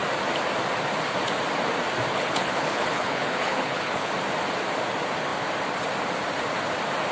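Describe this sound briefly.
A steady, even hiss like rushing water or rain, with a few faint clicks over it.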